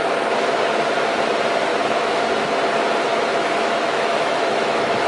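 Ransome power rotate-and-tilt welding positioner's drive motor running steadily as the table turns, a constant whir with a held mid-pitched whine.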